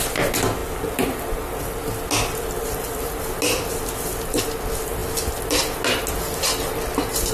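A steel spoon stirs and scrapes a tadka of fried onions and chillies in ghee in a ceramic-coated frying pan, knocking against the pan in about nine sharp clinks spread unevenly through the stirring. A faint steady hum runs underneath.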